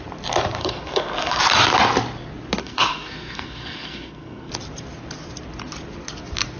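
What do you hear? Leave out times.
Thin plastic crinkling and tearing in irregular handfuls, from packaging and a disposable plastic glove being handled.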